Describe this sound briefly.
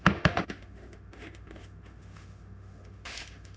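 Kitchen handling sounds of making a protein shake: clicks and knocks of a canister lid and containers set on the counter, and a packet torn and crinkled.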